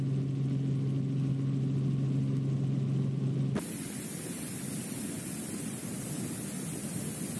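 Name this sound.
floodwater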